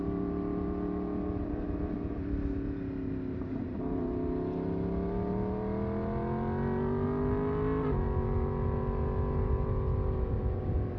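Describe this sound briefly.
Yamaha MT-10's crossplane inline-four engine running under way, heard from the rider's seat over wind rush.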